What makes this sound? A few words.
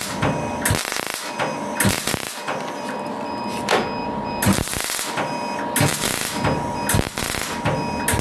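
hammer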